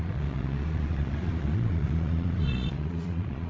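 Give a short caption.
Road traffic running past steadily, a low rumble of engines.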